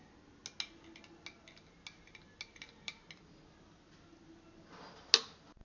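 Plastic spoon clicking and tapping against a glass tumbler of drink: a quick run of light clinks, then one louder knock about five seconds in.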